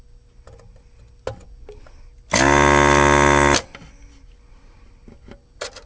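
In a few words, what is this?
desoldering gun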